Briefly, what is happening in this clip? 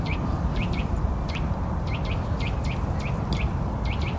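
Songbirds chirping.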